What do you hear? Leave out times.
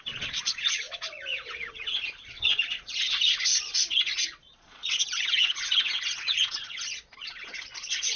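A flock of budgerigars chattering in rapid, continuous warbling chirps.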